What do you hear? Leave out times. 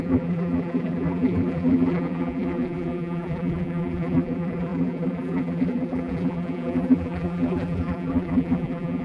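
Scania N230UB bus under way.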